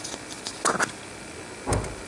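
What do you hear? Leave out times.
Hard plastic toy kitchen pieces being handled: scattered clicks, taps and rustles as the plastic parts knock against each other and against the fingers.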